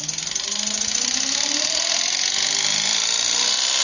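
Treadmill DC motor, run by a PWM speed controller, spinning up from a standstill: a whine and hum that rise slowly and steadily in pitch and loudness.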